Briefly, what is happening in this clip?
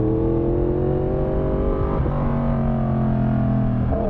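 Motorcycle engine heard from the bike while riding, revs climbing and falling again and again through a run of bends, with a few sudden breaks in pitch.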